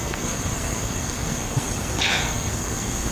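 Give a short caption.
Steady high-pitched chorus of insects such as crickets buzzing without a break.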